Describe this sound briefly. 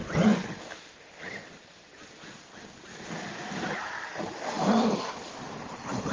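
Traxxas X-Maxx RC monster truck's electric motor revving in repeated bursts as it drives on a dirt trail, its tyres spinning in loose dirt and leaves.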